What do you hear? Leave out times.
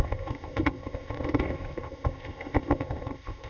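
Constant hissing spatter of water spray hitting the sea surface beside a fishing boat under way, over a steady low rumble from the boat.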